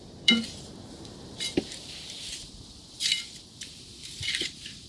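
A wooden spatula clinking and scraping against a large metal frying pan of dry-fried chicken as it is stirred: four sharp, ringing metallic clinks about a second apart.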